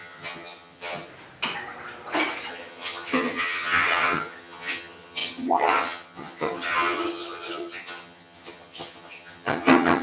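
Liquid glaze splashing and sloshing as ceramic pots are handled, with irregular clinks and knocks of pottery against the bench, and a short ringing tone near the middle.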